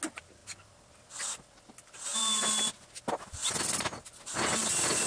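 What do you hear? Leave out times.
A handheld power tool's motor running in short bursts, three or four of them.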